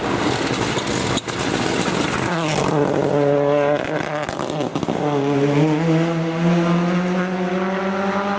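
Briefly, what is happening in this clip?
Ford Escort WRC's turbocharged four-cylinder rally engine at full throttle, revving up through the gears with the pitch climbing and dropping back at each upshift, and a few sharp cracks.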